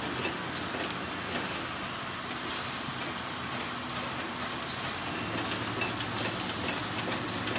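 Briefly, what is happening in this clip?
Automatic snack flow-packing machinery running: a steady mechanical clatter over a low hum, with scattered sharp clicks.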